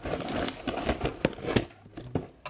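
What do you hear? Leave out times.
Cardboard toy box being torn open and the packaging crinkled and handled: irregular tearing, rustling and clicks as the plastic toy plane is worked free.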